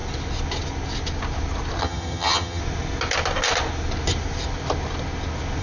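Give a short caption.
DDR3 ECC memory modules being pushed into server motherboard DIMM slots: sharp plastic clicks of the retention latches snapping shut.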